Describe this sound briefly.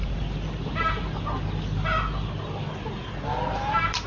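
Chickens clucking in short calls several times, with a few sharp clinks of a metal spoon against a clay pot.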